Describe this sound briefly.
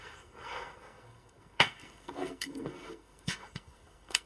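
A few sharp wooden clicks and knocks spaced through the moment, with soft rubbing and scraping between them.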